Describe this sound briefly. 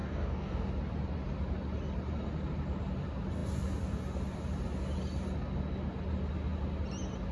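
Diesel locomotive engine running steadily at idle, a low even drone.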